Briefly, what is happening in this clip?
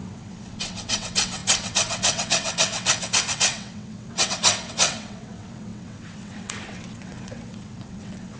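An orange rasped against a flat stainless-steel hand grater.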